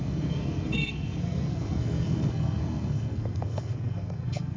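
Street traffic running steadily, with a short vehicle horn toot about a second in. Near the end come a few small clicks and knocks as someone gets into a car.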